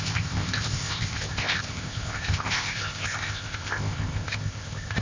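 Muddy water splashing and sloshing as hands grope through a shallow ditch, with scattered small splashes over a steady low rumble.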